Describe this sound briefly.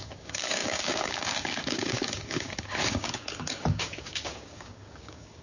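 Plastic cellophane wrapper of a trading-card cello pack crinkling and tearing as gloved hands rip it open, in several bursts of sharp crackling with short pauses between.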